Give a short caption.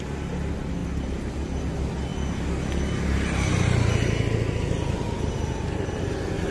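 Motor vehicles passing on a road, heard from a moving bicycle over a steady low rumble.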